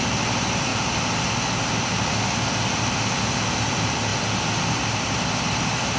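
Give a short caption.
Steady, loud drone of an idling vehicle engine that runs unbroken throughout.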